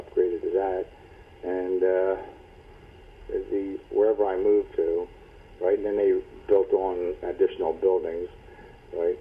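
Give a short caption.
Speech only: a man talking in phrases with short pauses.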